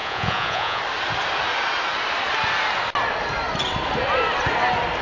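Live basketball game sound on a hardwood court: a steady crowd murmur, a ball bouncing and short squeaks. There is a brief dropout about two and a half seconds in.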